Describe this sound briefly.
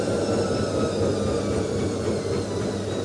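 Automatic washing machine draining: a steady mechanical rushing with a whine that slowly falls in pitch, the whole sound gradually fading away.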